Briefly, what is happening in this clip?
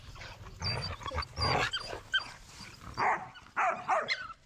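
A group of pit bull puppies whining with short high-pitched cries, the begging whine they make at adult dogs to ask for food.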